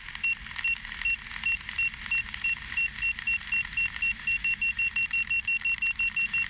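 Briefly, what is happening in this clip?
Steady wind rushing over a helmet camera's microphone during a parachute canopy descent.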